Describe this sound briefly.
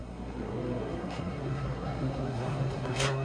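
A shop door clicking open.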